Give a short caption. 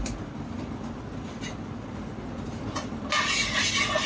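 Cooking pot and utensils clattering.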